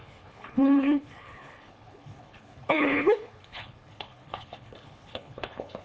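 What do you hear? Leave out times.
Puppy barking at its own reflection.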